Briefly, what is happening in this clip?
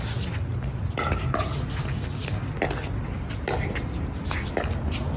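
Pickleball paddles striking a plastic ball in a rally.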